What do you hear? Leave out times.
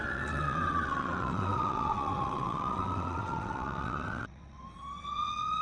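Emergency-vehicle sirens.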